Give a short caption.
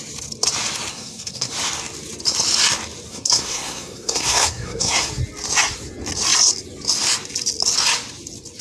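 Damp, gritty yellow sand crunching and crumbling as a hand squeezes and presses into it.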